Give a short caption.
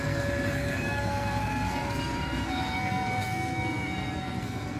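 Passenger train hauled by a CC 204 diesel-electric locomotive rolling through the station over a steady rumble, its wheels squealing in several thin, shifting pitches that come and go.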